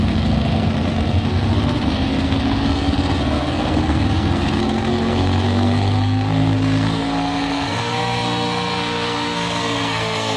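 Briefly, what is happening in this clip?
Supercharged pulling-truck engine at full throttle during a pull.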